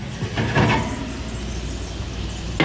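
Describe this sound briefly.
Oven door and a metal sheet pan knocking and scraping against the oven rack in a few short bursts.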